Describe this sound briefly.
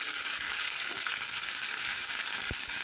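Fresh curry leaves sizzling in hot ghee in a small steel tadka pan with cumin, mustard seeds and dried red chillies: a steady high hiss with a few faint pops.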